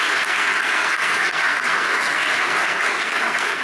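Audience applauding steadily: a dense, even patter of many hands clapping.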